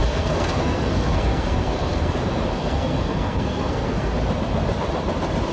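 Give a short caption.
Freight train of covered hopper cars rolling past.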